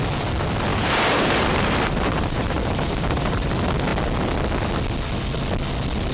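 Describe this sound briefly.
Motorboat running under way, its engine a steady low hum under heavy wind rushing across the microphone.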